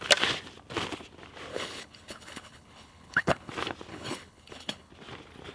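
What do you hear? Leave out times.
Rucksack fabric rustling and gear being handled while someone rummages inside an open backpack, in irregular scrapes and rustles with a few sharp clicks.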